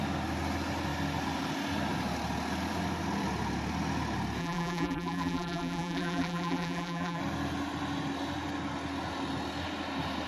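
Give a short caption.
Sonalika DI-50 RX tractor's diesel engine running steadily under load as it drags a rear implement through flooded paddy mud.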